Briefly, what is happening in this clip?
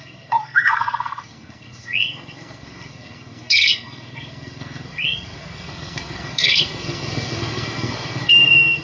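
Bornean white-rumped shama singing loudly in varied phrases: harsh chattering notes, short rising whistles and sharp clicks.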